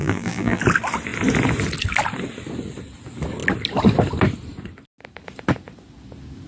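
Irregular knocks and rubbing on an inflatable boat, with some water sounds, the loudest knocks coming about two and three and a half to four and a half seconds in. The sound then cuts off abruptly, leaving a faint background with a few soft clicks.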